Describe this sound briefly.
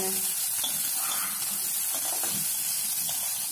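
Chopped onions and green capsicum sizzling in hot oil in a metal kadai, stirred with a metal spatula that scrapes and clicks against the pan.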